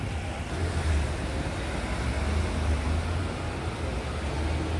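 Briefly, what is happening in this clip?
Street ambience: an uneven low rumble of wind buffeting the microphone over the hum of road traffic.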